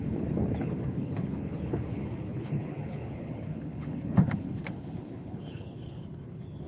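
Steady low outdoor rumble, with two sharp clicks about half a second apart a little past the middle.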